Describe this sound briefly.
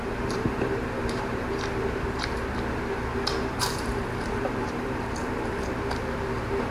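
Close-miked eating: soft wet chewing clicks and smacks.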